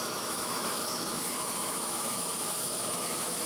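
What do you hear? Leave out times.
Gas torch flame running with a steady rushing hiss as it preheats the cast-iron differential housing of a Dana 60 axle before nickel-rod welding.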